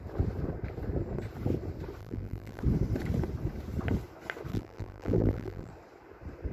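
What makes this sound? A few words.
wind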